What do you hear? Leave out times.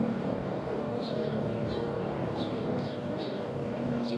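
ASC RM-127 outdoor warning siren sounding its steady Alert tone, one held pitch with its overtones. The horn turns on its rotator, so the tone swells and fades a little. Short high chirps sound over it throughout.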